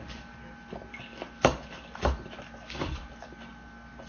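Eating sounds: a fork picking at salad in a ceramic bowl, with a handful of sharp clicks, the loudest a little over one and a half seconds in, and quiet chewing between.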